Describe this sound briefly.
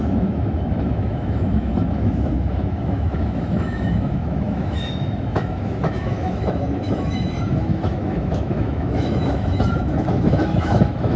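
Hastings Unit 1001 diesel-electric multiple unit on the move, heard from its window: a steady low rumble.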